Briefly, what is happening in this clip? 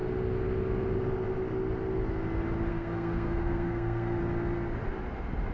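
GY6 four-stroke single-cylinder scooter engine running under way, heard from the rider's seat, its pitch stepping up and down as the throttle and road speed change.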